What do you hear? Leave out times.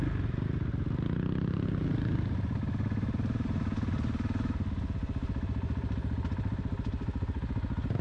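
Enduro dirt bike engine running hard on a trail ride, its revs rising and falling over and over as the throttle is worked.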